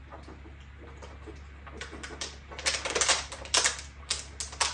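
Almonds being tipped from a container into the mouth and eaten: irregular sharp clicks and crunches that start about two seconds in and grow louder.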